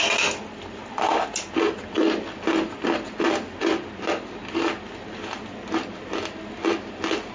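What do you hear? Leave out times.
Close-miked dry crunching as a lump of semi-roasted clay is bitten and chewed.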